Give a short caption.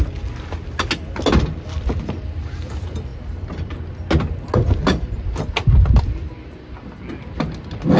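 A canvas bimini top being raised and pulled into place on its stainless-steel tube frame.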